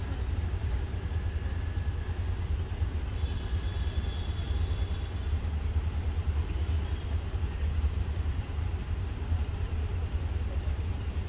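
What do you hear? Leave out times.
Steady low engine rumble of idling traffic, heard from inside an auto-rickshaw waiting at a junction among scooters and motorcycles.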